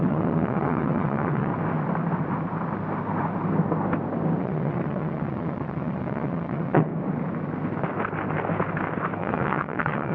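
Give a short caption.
Steady outdoor rumble of a car engine running.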